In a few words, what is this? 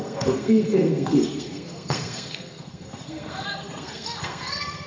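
whistle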